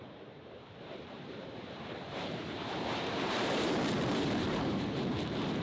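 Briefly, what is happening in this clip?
F-16 taking off.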